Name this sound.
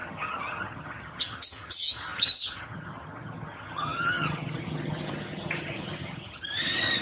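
monkey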